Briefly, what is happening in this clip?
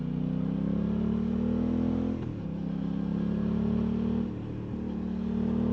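Aprilia Tuono 660's parallel-twin engine on the move, its revs climbing and falling again and again as the rider accelerates and eases off, with wind rushing past.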